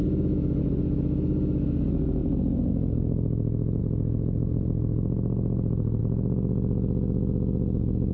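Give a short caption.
Yamaha quad's engine running at a steady idle just after starting.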